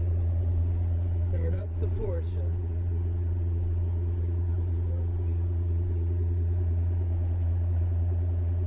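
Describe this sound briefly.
Porsche 928's V8 idling steadily through its dual exhaust just after startup.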